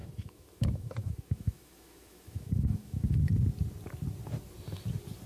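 A person drinking water close to a microphone: a few sharp clicks and knocks, then a run of low gulps about two and a half seconds in.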